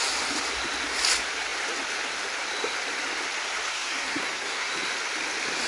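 A stream flowing steadily, an even rush of running water.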